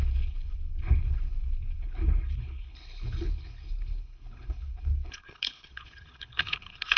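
Wind buffeting the camera microphone on an open boat, a heavy low rumble that rises and falls with the gusts, over water lapping at the hull. The rumble drops away about five seconds in, and a quick run of sharp clicks follows near the end.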